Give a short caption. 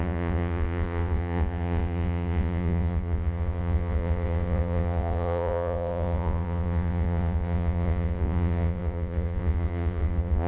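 2000 Toyota MR2 Spyder's stock 1ZZ 1.8-litre inline-four heard from inside the cabin while lapping a race track, over heavy road and wind rumble.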